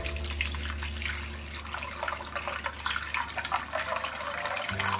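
Water pouring into a bowl of ice cubes, splashing, with a dense patter of small clicks as the ice is wetted and shifts.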